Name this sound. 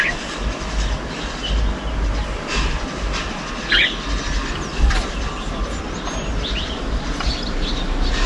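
bird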